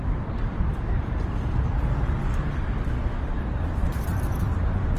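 Steady outdoor city ambience heard while walking: a continuous low rumble with a faint murmur of voices in the background.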